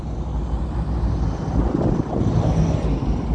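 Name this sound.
motor grader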